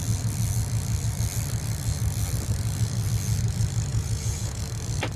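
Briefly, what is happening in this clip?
Sportfishing boat's engines running steadily under way, a low drone, with a higher hiss of the churning wake.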